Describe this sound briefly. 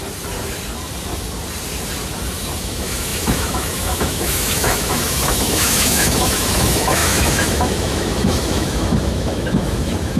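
BR Standard Class 4 2-6-0 steam locomotive 76084 passing with its train.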